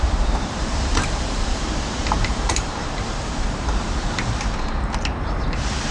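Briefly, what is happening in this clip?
Large steel snap ring being worked into its groove in a Chrysler 62TE transmission's input clutch drum with snap ring pliers: scattered sharp metallic clicks and scrapes over a steady low hum. The ring is a stiff fit and takes a struggle to seat.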